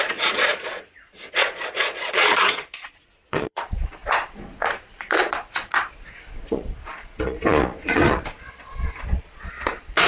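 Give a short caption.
Hand tool scraping and rubbing in repeated rasping strokes.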